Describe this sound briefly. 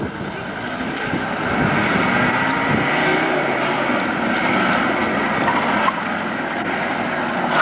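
A car engine runs and revs as the car is manoeuvred tightly on a paved course.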